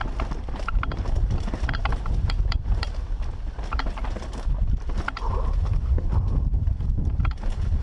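Mountain bike descending a rough dirt trail: irregular sharp knocks and rattles over the bumps, over a steady low rumble.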